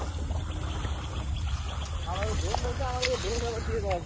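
A person's voice speaking softly in the last second and a half, with one sharp click just past three seconds, over a steady low hum and a high steady hiss of outdoor background.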